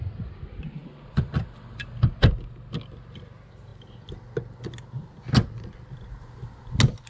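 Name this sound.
cordless drill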